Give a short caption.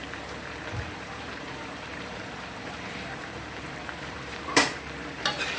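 A metal spatula scrapes and clacks against a metal wok as a saucy gizzard adobo is stirred, over a steady simmering hiss.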